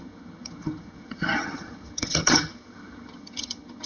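Close-up handling noise from hands working with small tools and clay: a brief rustle about one and a half seconds in, then a quick cluster of sharp clicks, the loudest about two and a half seconds in, with faint scattered ticks around it.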